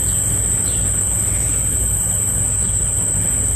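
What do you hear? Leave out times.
Steady high-pitched insect chorus from summer insects, over a low steady hum.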